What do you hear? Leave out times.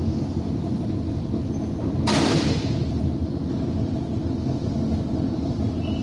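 A steady low mechanical rumble with a faint hum.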